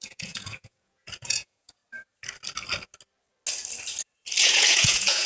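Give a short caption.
A plastic toy car with toy figures inside being handled and pushed along by hand: scattered plastic clicks and knocks.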